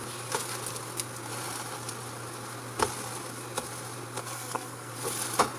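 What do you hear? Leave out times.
A thin cornstarch pancake frying quietly in a nonstick frying pan, a faint even sizzle over a steady low hum, with a few light taps as a silicone spatula presses the pancake.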